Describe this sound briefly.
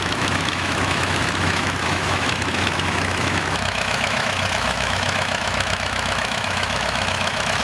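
De Havilland Tiger Moth biplanes' four-cylinder Gipsy Major engines running steadily at idle with an uneven, knocking beat.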